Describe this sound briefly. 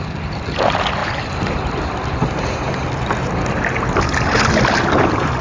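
Lake water lapping and splashing at a bass boat over a steady low hum.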